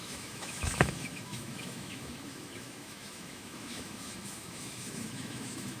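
A sneaker sole knocking once against a tiled floor about a second in, over a faint outdoor background with a few faint bird chirps.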